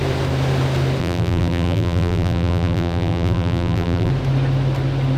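Atlas Copco XAS 1800 portable air compressor's diesel engine running at a steady speed through its warm-up cycle, with a steady low tone.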